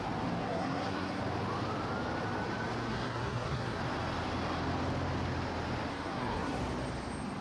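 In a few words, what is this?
siren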